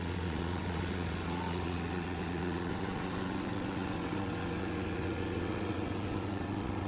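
Off-road vehicle engine running at a steady speed, its low hum holding even with a slight change in pitch about two and a half seconds in.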